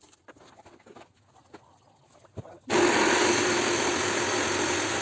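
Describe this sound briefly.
Small electric blender with a short grinder jar chopping fresh coconut pieces.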